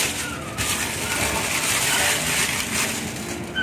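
Plastic wrap being pulled off a hard plastic tool case, crinkling and rustling, loudest right at the start.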